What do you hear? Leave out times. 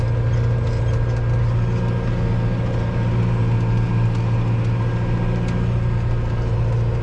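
Valtra N91 tractor's diesel engine running steadily under load, pulling a plough through wet ground, heard from inside the cab as a low, even drone with a faint constant whine.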